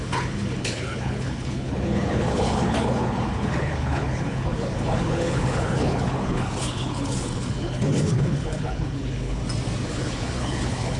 venloer / körnerstr. - cafe da paulo
italian cafe, coffee break